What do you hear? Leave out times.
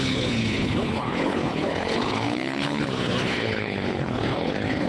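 Yamaha WR450F's 450 cc single-cylinder four-stroke engine revving up and down over and over as the motorcycle accelerates and brakes through tight turns.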